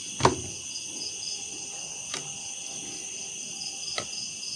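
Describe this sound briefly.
A steady, high-pitched chorus of insects trilling, one strand pulsing rapidly. A few sharp clicks break through it, three of them louder, spread across the stretch.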